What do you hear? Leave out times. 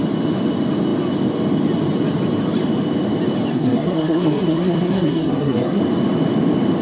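Jet airliner cabin noise during the climb after takeoff: the engines and rushing air heard from inside the cabin as a steady low rumble.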